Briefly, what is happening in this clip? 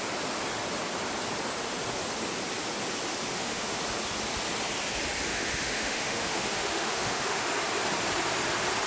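Mountain stream water running over rocks.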